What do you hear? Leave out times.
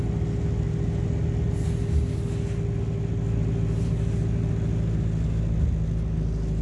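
MAZ-226 bus heard from inside the cabin while under way, its engine and drivetrain running with a steady low hum.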